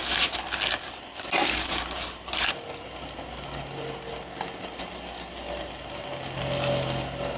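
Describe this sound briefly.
A wooden spoon stirs collard greens in a stainless steel pot, the food frying lightly.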